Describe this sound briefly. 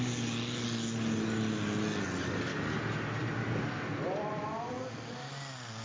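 Diesel pulling tractor's engine running at full load as it drags the weight sled, a loud steady note that wavers several times.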